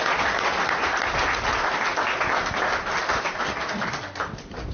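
Audience applauding in a small theatre, many hands clapping together, dying away over the last second or so.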